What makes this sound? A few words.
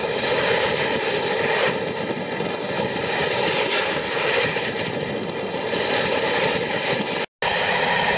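steam train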